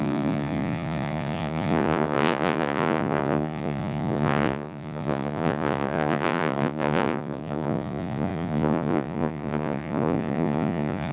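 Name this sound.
race car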